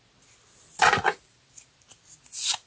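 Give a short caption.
A foil Magic.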